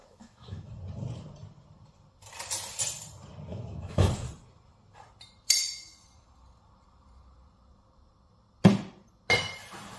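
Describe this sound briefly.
Jars and lids handled on a stainless-steel worktop: an irregular run of knocks and clinks as a plastic lid is twisted off and set down and coffee is scooped from a glass jar.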